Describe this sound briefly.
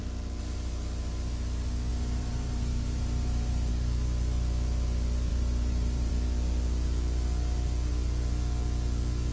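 Steady engine and propeller drone heard inside a Cessna 182's cabin in flight.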